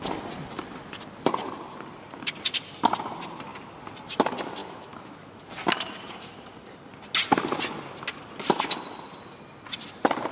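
Tennis balls bouncing on an indoor hard court: about ten sharp, separate knocks, roughly a second apart, with a faint background.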